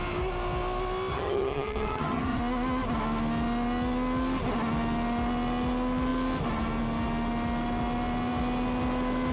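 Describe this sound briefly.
Ferrari 333 SP's V12 engine heard onboard at racing speed.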